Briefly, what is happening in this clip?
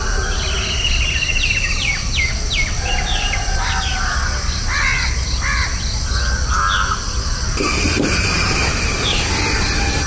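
Birds calling on and off over steady background noise.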